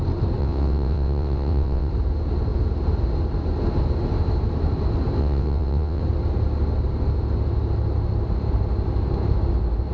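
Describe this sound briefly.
Tecnam light aircraft's engine and propeller droning steadily at low power, heard inside the cockpit during the landing approach.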